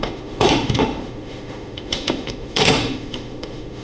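Several sharp metallic clicks and clunks from a Fiat Ducato gear-shift selector mechanism as it is handled and set down on a steel workbench. The loudest come about half a second in and a cluster near three seconds in.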